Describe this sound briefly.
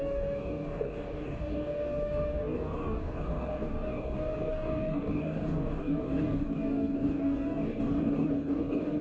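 Alstom Citadis 402 tram running at speed, heard from inside the car: a steady rumble of wheels on rail under the electric traction whine.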